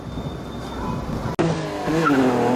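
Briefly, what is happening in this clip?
A sudden loud bang heard inside a car's cabin.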